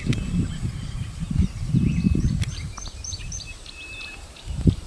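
Birds chirping in many short, quick notes, with one higher held note heard now and then, over an uneven low rumble of wind buffeting the microphone.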